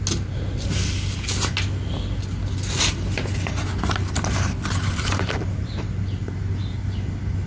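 A paper instruction sheet rustling and crinkling as it is handled and unfolded, in irregular bursts with a few sharp crackles, dying down near the end.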